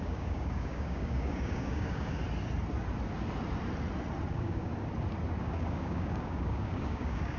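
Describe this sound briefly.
City street traffic: passing cars make a steady low drone with no break.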